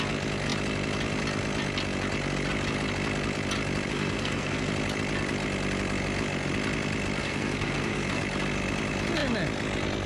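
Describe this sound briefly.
A small engine running steadily at a constant speed.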